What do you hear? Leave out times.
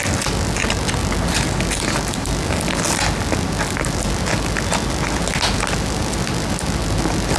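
A paper-backed sticker being handled and its backing paper peeled off: irregular crackles and rustles of paper and plastic, with sharp clicks here and there.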